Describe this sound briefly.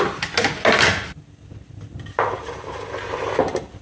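Plastic fan shroud being handled and worked into place around the radiator and engine fan: scattered faint clicks, scrapes and knocks of plastic parts.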